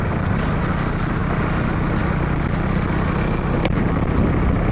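Motorcycle engine running steadily at cruising speed, with wind rushing over the microphone. Two faint clicks near the end.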